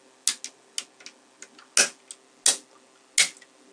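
Small neodymium magnetic balls clicking as strands of them snap onto a magnetic-ball structure: a few light clicks, then three sharp, loud ones about 0.7 s apart in the second half.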